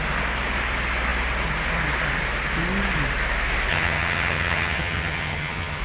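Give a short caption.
Vehicle engine running with a steady low hum while fast-flowing floodwater rushes across the road with a continuous even roar.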